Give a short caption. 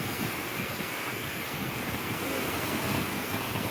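Ocean surf breaking and washing on a beach, a steady rush, with wind buffeting the phone's microphone in low rumbles.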